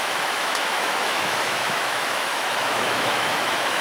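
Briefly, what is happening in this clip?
Strong wind blowing across the microphone: a steady, even rushing noise.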